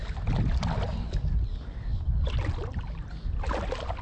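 Water splashing as a hooked channel catfish thrashes at the surface and is grabbed by hand, in several splashes: about a second in, around two and a half seconds, and a stronger one near the end, over a steady low rumble.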